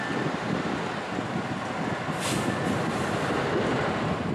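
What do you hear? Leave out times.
Pierce fire engine's diesel engine running as the truck pulls out, with a few short hisses of air.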